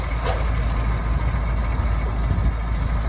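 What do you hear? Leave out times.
Caterpillar diesel engine of an Ag-Chem Terra-Gator 1844 floater idling steadily while the machine stands still, a low, even rumble.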